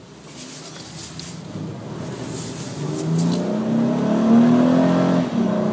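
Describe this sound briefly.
2012 Honda Ridgeline's 3.5-litre V6 under hard acceleration, heard from inside the cab.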